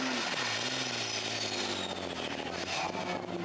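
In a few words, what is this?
tractor engine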